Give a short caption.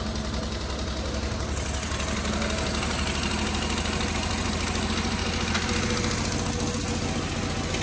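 Fiat 126p BIS two-cylinder engine running on choke just after a first start, idling a little unevenly and slowly getting louder. Something in it knocks and taps, which the owner cannot yet place.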